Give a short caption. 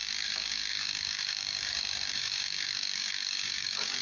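PowerTap G3 rear hub's freehub ratchet buzzing as the Envy carbon rear wheel spins freely, a continuous fast clicking.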